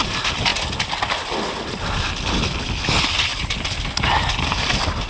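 Mountain bike riding fast down a muddy dirt trail: knobbly tyres rolling on wet dirt and the bike clattering in irregular knocks and rattles over roots and bumps, with wind rumbling on the microphone.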